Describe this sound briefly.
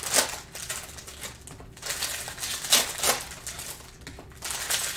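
Foil trading-card pack wrappers being torn open and crumpled, with cards being handled, in repeated short bursts of crinkling.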